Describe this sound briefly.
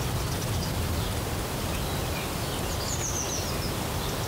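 Outdoor ambience: a steady low rumble under high-pitched insect buzzing that comes and goes.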